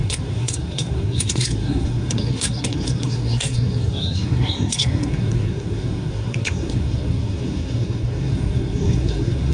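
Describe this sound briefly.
Metal hand tools clicking and tapping irregularly against the rocker arms of an engine's valve gear: a ring spanner, screwdriver and feeler gauge in use while a valve's adjusting screw and locknut are set to the correct clearance.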